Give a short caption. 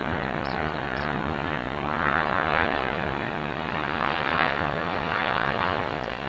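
Jet noise from a Kawasaki C-2 transport's two General Electric CF6 turbofans: a steady rush.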